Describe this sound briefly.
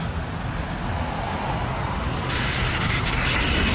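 Street traffic noise: vehicle engines running and passing.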